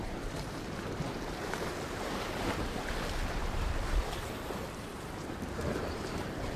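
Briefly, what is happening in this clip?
Surf washing against the rocks of a jetty, with gusting wind buffeting the microphone in a low rumble that swells and drops.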